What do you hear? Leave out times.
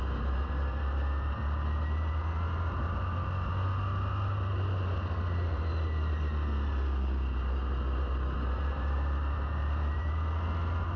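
Vintage modified race car's V8 engine running hard at racing speed, heard on board.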